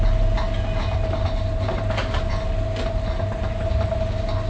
cologne, chlodwigplatz, schlüsselanfertigung
soundmap: köln/ nrw
schluesselanfertigung, kundengespräch und maschinengeräusch, im hintergrund baugeräusche vom chlodwigplatz
project: social ambiences/ listen to the people - in & outdoor nearfield
5 June, 20:39